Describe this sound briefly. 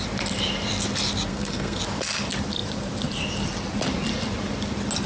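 Teething Maltese puppy chewing on a plush knit toy: faint gnawing, with small clicks of teeth and short crisp fabric rustles.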